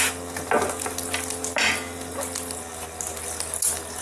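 Tarot cards being handled and shuffled by hand on a glass table: a few short rustles and scrapes, the loudest a little under two seconds in, and a sharp click near the end.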